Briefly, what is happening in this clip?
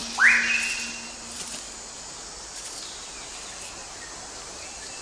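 Rainforest ambience: a steady, shrill drone of insects.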